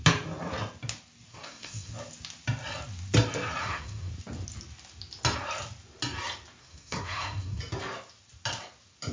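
Chopped garlic sizzling in hot oil in a non-stick frying pan, stirred with a slotted spatula that scrapes across the pan in short strokes about once a second.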